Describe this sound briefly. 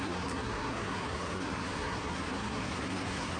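Steady road traffic on a multi-lane city avenue, with cars and motorcycles running past in a continuous, even rush of engines and tyres.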